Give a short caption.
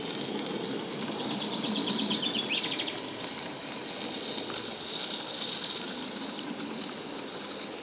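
Roundhouse Darjeeling Garratt live-steam garden-railway locomotive running with its train: a fast, soft exhaust beat over steady steam hiss.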